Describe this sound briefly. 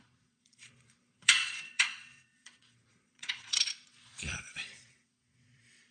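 Pliers and small steel hardware clinking and scraping in four or five short bursts, as a cotter pin is worked out of the brake pedal pivot shaft and the loose pieces are put down.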